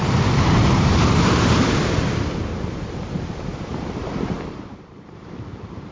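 Rush of a sea wave, swelling for about two seconds and then washing away, fading by about four and a half seconds in into a fainter hiss.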